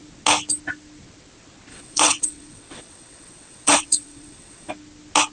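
Computer mouse clicking as the lesson's slides are advanced: five short, sharp clicks, several in quick pairs, spaced about one to one and a half seconds apart. A faint steady hum lies under them.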